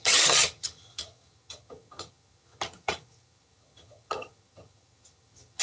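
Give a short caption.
Cordless drill driving deck screws into the wooden legs of a hive stand. It starts with a few short bursts.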